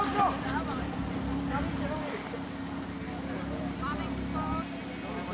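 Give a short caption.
Portable fire pump engine running steadily, with people shouting and cheering over it.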